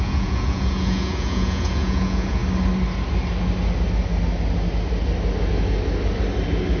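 Union Pacific diesel locomotives of a freight train passing close by: a loud, steady low rumble of engines and wheels on rail with a constant low hum.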